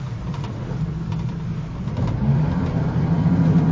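Boat's Evinrude 250 outboard motor running under way, heard from inside the cabin, with a steady low hum. About halfway through it speeds up, rising in pitch and getting louder.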